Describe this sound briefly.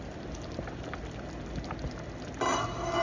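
Stainless steel stockpot of beef and papaya soup simmering.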